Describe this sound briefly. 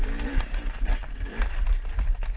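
Enduro dirt bike engine revving unevenly over a rough forest trail, with heavy low rumble.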